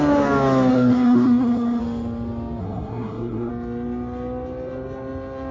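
EME 60cc single-cylinder two-stroke gas engine of a large RC model plane, turning a 22x10 propeller through a canister muffler, running hard on a fly-by. Its pitch drops over the first two seconds as the plane passes overhead at its loudest, then holds steady and grows a little quieter as it flies away.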